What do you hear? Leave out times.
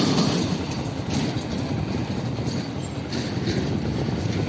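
Road traffic noise as a coach bus pulls away close by, its engine running.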